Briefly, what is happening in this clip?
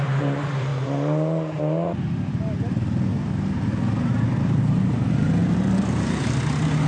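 Mitsubishi Lancer rally cars driving hard one after another on a slushy stage, engines revving up and dropping back again and again as they shift gears, with tyres hissing through the slush.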